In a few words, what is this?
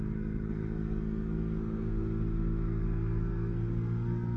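UTV engine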